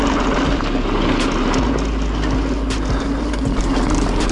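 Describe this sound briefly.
Mountain bike rolling along a leaf-covered dirt trail: tyre noise over dirt and leaves, with frequent small rattles and knocks from the bike going over bumps, and a steady low rumble of wind on the microphone.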